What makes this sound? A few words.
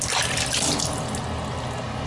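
water splashing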